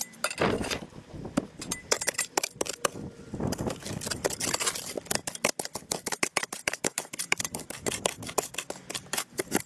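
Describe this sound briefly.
Sped-up shovel digging: a rapid, dense run of scrapes and clinks as the shovel blade cuts into soil.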